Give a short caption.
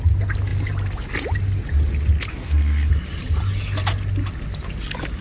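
Wet mud squelching and splashing as hands dig and scoop through mud and shallow muddy water, with trickling water and scattered short wet clicks, over an on-and-off low rumble.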